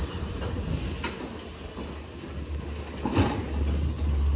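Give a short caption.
Autocar ACX garbage truck with a Heil Rapid Rail side loader, its engine rumbling as it moves slowly and stops, with the hiss of its air brakes.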